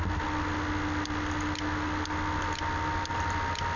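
Computer mouse clicking and ticking: a series of light, irregularly spaced clicks from about a second in, over a faint steady electrical hum.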